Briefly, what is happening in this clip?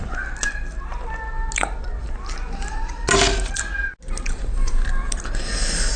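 Close-miked eating sounds: chewing, with a spoon clinking against a steel bowl.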